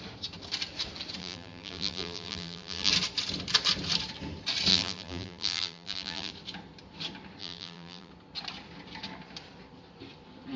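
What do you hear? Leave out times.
Irregular clatter of metal baking trays and oven racks.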